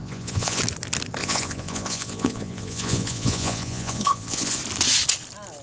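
Goods being handled at a store checkout: a string of knocks, clinks and rustles, with a single short beep about four seconds in, typical of a barcode scanner.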